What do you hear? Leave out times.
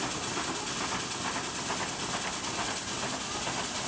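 1904 American LaFrance steam fire engine running and pumping water, its steam cylinders beating in an even rhythm under a steady hiss of steam.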